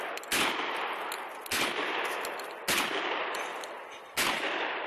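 Shotgun firing four shots about a second and a quarter to a second and a half apart, each a sharp crack followed by a long echo that dies away.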